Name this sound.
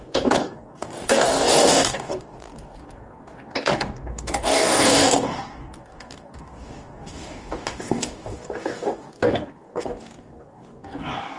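cordless drill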